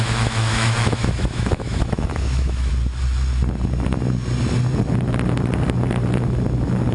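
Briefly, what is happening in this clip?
Quadcopter drone's electric motors and propellers buzzing steadily, recorded close up by the camera on the drone itself, the pitch wavering at times as the motors speed up and slow down.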